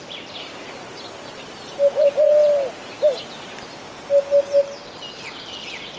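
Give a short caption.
A dove cooing in phrases of clear, low notes.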